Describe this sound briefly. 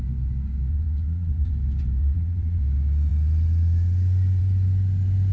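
Farm tractor's diesel engine running close by.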